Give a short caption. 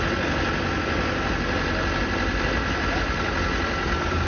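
Military vehicle's engine running steadily as it drives, heard from inside the cabin: a low rumble with a steady whine above it.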